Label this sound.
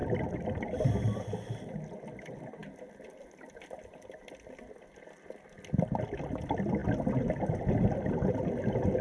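scuba breathing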